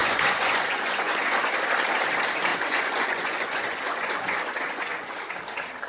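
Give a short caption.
Audience applauding.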